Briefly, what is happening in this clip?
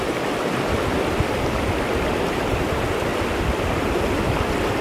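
Wide, shallow river flowing fast over a gravel bed: a steady rush of moving water with no breaks or changes.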